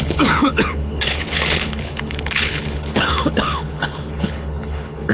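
Loose dirt and gravel landing on a man buried in a grave in short crunching spatters, while he lets out short coughs and gasps.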